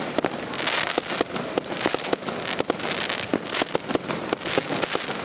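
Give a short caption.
Consumer fireworks display going off without pause: a rapid stream of bangs and crackling.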